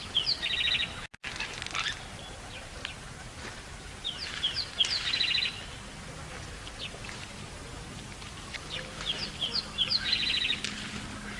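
A bird singing the same short phrase three times, about every five seconds: a few quick high chirps followed by a fast rattling trill. The sound drops out for an instant shortly after the first phrase.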